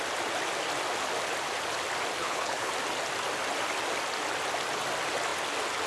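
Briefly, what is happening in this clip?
Mountain stream rushing over rocks and boulders in small rapids, a steady even rush of water.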